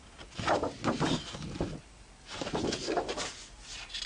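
Sheets of patterned scrapbooking paper being handled and turned over: stiff paper rustling and sliding in a few short bursts, about a second in, around three seconds in, and once more near the end.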